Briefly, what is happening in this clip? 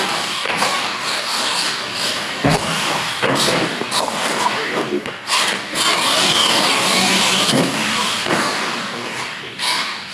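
Radio-controlled monster truck doing a freestyle run on a concrete floor: its motor whines, rising and falling in pitch with the throttle, broken by repeated sharp knocks as it hits ramps, lands jumps and crashes.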